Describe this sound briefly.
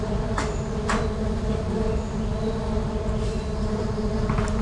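A mass of honey bees buzzing steadily around their opened nest, a constant hum.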